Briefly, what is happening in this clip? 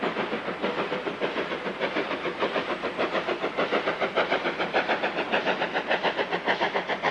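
Passenger coaches of a steam train rumbling and clattering past close by. After a brief gap, a steam tank locomotive approaches working hard, its exhaust beating in a rapid, regular rhythm.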